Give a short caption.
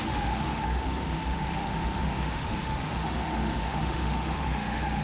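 Go-kart running at speed around a track, heard from on board: a steady motor hum with one high steady tone and a low rumble of wind and track noise.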